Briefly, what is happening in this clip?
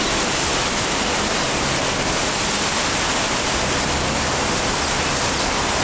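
Wind blowing steadily through reeds and trees.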